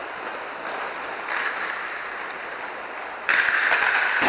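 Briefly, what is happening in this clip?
Inline hockey play.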